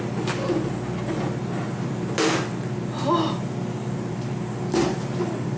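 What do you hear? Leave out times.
Inflated latex balloons being handled: faint rubbing and squeaks.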